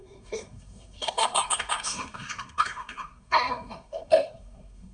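A baby laughing in several high-pitched bursts of giggles and belly laughs, the longest run starting about a second in.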